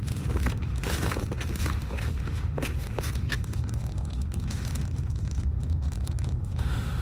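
Irregular crackling and rustling of hedge leaves as an English bulldog noses into a clipped hedge, over a steady low rumble. The crackles thin out about halfway through.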